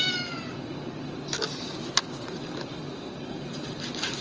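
Ragdoll kitten giving one short, high meow that falls slightly in pitch, followed by a few scattered clicks and scuffles as the kittens play.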